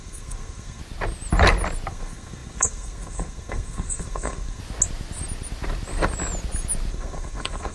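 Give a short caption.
Northern cardinal nestlings begging: a continuous run of thin, very high peeps.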